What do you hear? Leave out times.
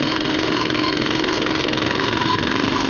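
Small gasoline engine of a motorized raft running steadily at an even pitch as it pushes through flood water.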